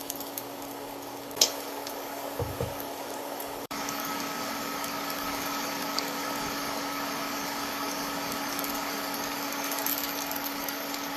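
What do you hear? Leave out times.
Elm-seed pancakes frying in hot oil in a nonstick pan.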